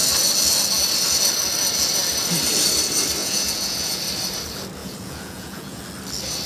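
Big-game fishing reel's drag buzzing steadily as line is pulled off by a hooked fish, most likely a yellowfin tuna. It stops about four and a half seconds in and starts again a second and a half later.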